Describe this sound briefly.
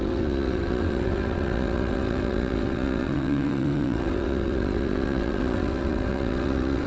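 Motorcycle engine running under way.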